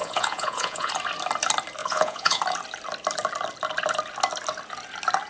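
Filtered water running and sputtering from the outlet hose of a pressurised Sagan Life AquaBrick filter, an irregular patter of drips and gurgles as air comes through the line with the water.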